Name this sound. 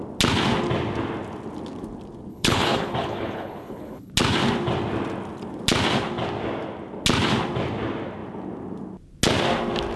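rifle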